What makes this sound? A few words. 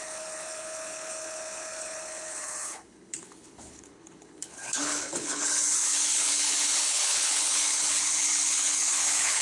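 water pump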